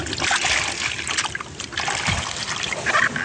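Water splashing and trickling as a perforated plastic basket holding gourami fry is moved through water and tipped into a tub, with sharp splashes about a third of a second, one second and a second in.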